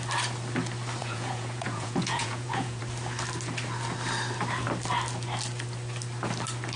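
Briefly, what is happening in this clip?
Scottish Terrier puppies at play: short high squeaks and whines among many small taps and scuffles of paws and toys on a blanket, over a steady low hum.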